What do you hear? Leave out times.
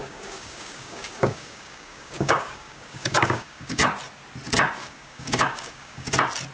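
Kitchen knife chopping on a wooden cutting board.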